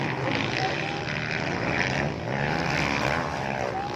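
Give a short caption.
Several motocross dirt bikes racing round the track, their engines revving and dropping back as they climb and jump. The overlapping pitches keep rising and falling.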